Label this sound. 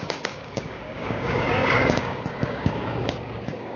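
airshow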